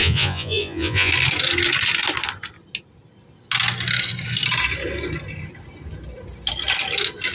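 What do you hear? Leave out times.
Small plastic balls rattling and clicking as they roll down a plastic building-block marble run and spin around its funnels.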